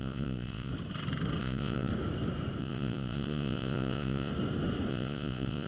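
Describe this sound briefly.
Dirt bike engine running steadily while riding down a rough, rocky track, heard from a bike- or helmet-mounted camera.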